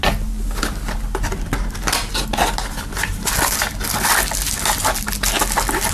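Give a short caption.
Scissors cutting the tape on a small cardboard box.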